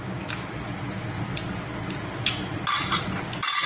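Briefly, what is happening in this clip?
Metal spoon clinking against ceramic plates and a bowl: a few light scattered clicks.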